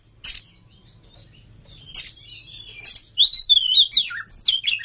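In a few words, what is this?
magpie-robin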